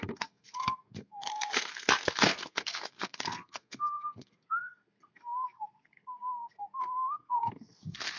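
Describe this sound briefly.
A person whistling a wandering tune while trading cards are handled.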